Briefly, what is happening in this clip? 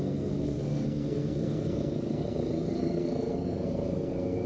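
Kawasaki Z900 SE's inline-four engine running steadily while riding, its pitch drifting slowly up and down with the throttle.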